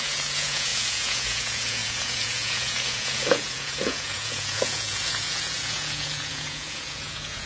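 Chicken thighs sizzling in oil in a frying pan over a wood fire, a steady frying hiss that eases slightly over the last few seconds. A few light metal clicks come through, the loudest about three seconds in.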